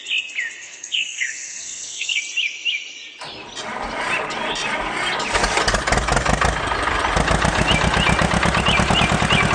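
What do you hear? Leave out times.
Birds chirping and calling.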